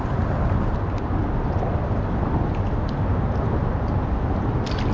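Steady low rumble of wind buffeting the camera's microphone, with a couple of faint clicks near the end.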